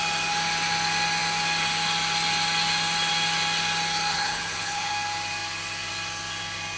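Noisy cooling fan on a 400 W 432 MHz power amplifier's heatsink running steadily while the amplifier transmits at full power. It makes a whine of several steady tones over a low hum, a little quieter after about five seconds.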